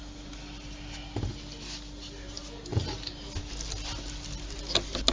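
Hands working dough on a silicone baking mat: soft thumps about a second in and again about two and a half seconds in, with light rubbing. A short burst of crisp rustling comes near the end, over a faint steady hum.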